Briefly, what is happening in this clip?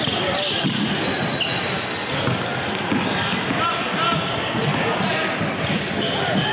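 Live basketball game sound in an echoing gym: a basketball bouncing on the hardwood court amid a steady mix of players' and spectators' voices, with short squeaks now and then.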